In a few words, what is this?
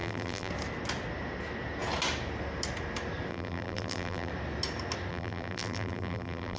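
wrench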